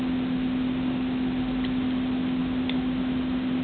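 Steady low hum over a hiss, with three faint, separate clicks.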